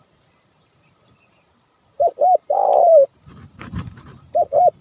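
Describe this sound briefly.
Spotted dove (tekukur) cooing.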